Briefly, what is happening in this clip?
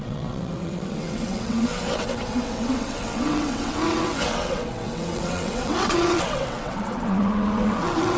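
Toyota JZX straight-six engine heard from inside the cabin while drifting.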